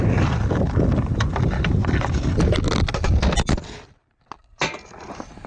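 Wind rumbling on a camera microphone fixed to a hockey net, with clicks and scrapes of skates, stick and puck on outdoor ice. A burst of sharp knocks comes about two and a half to three and a half seconds in as the shot strikes the net and knocks the camera over. The sound then nearly cuts out for about a second and returns much quieter.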